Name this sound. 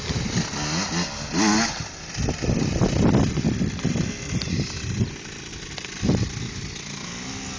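dirt bike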